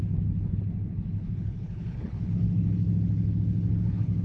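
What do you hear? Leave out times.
Car engine and road noise heard from inside a moving car, a low steady hum that swells and eases as the car speeds up and slows.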